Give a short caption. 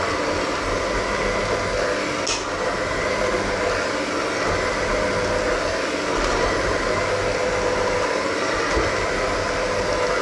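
Electric hand mixer running steadily, its beaters working through a thick creamy mixture in a stainless steel bowl with an even motor hum.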